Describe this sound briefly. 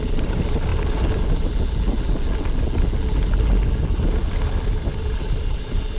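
Gravel bike riding over a dirt and gravel fire road: a steady loud rush of tyres rolling and crunching on loose gravel, with low wind rumble on the microphone.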